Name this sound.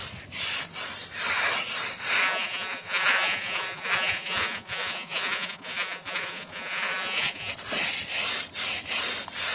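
scrub brush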